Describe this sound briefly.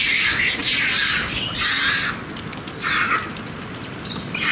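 Japanese macaques screaming: several harsh, high outbursts.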